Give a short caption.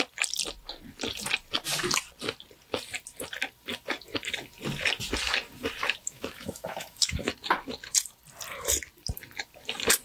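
Wet, close-up chewing and mouth sounds of eating creamy shrimp fettuccine alfredo: a dense run of small sticky smacks and clicks.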